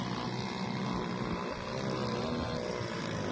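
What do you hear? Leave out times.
Quad bike (ATV) engine running as it rides over loose sand and stones.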